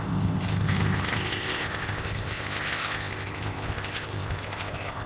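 Water poured in a thin stream from a pitcher onto dry beans in a plastic bowl, splashing and trickling steadily as the beans are covered to soak. A low steady hum runs underneath.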